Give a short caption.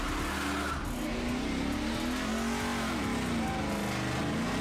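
A car doing a burnout: its engine revving hard, the pitch rising and falling several times, over a steady rushing noise from the spinning tyres.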